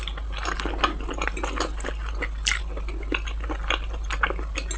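A person chewing a mouthful of casserole close to the microphone: irregular soft, moist smacking clicks, over a faint steady low hum.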